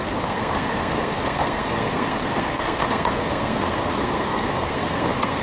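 Laptop keyboard typing: a handful of faint, irregular key clicks, bunched about two and a half seconds in and two more near the end, over a steady faint room hiss.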